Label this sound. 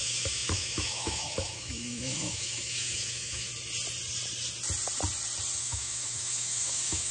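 frying meat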